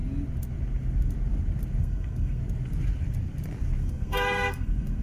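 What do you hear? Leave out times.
Steady low rumble of a car driving, heard from inside the cabin.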